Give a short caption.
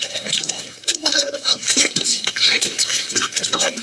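Several people talking and calling out while hands splash and slap in thick mud and shallow water, with many short wet splashes scattered throughout.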